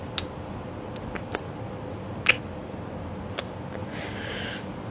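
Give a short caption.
A pause in a close-miked spoken performance. There are faint scattered mouth clicks.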